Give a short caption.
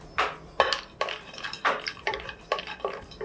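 A metal spoon clinking and scraping in a small metal pan as broken cashews are stirred and roasted in ghee.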